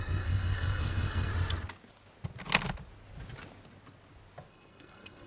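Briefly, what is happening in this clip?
Honda VFR Interceptor motorcycle's V4 engine running as the bike rolls slowly over grass.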